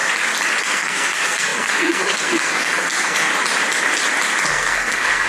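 Audience applauding steadily, with a faint voice heard briefly about two seconds in.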